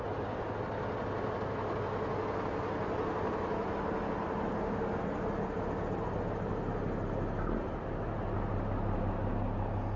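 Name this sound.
military convoy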